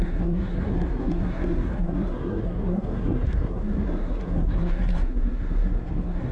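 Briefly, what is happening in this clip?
Steady low wind rumble on the microphone of a camera carried on a moving bicycle, over road and tyre noise from the climb, with scattered light clicks.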